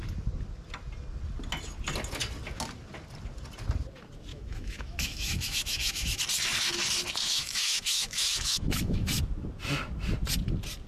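A cloth rubbed hard over a car's steel tow ball close to the ground, a scratchy rubbing that runs continuously for a few seconds and then breaks into quick separate strokes. Scattered clicks and knocks come before it.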